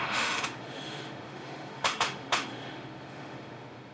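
A quiet room: a short soft rush of noise at the start, then three sharp clicks in quick succession about two seconds in.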